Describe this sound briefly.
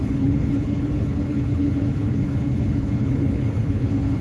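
Boeing 777-300ER's GE90 jet engines at low taxi power, heard inside the cabin by the wing: a steady low rumble with a thin, steady high whine, while the airliner taxis onto the runway before its takeoff run.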